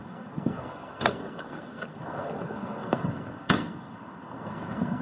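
Scooter wheels rolling on skatepark ramps, with three sharp clacks about two and a half seconds apart.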